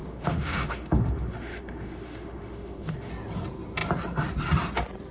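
Knife slicing through a raw pork loin on a wooden cutting board: a faint sawing of the blade through the meat, with a few light knocks on the board.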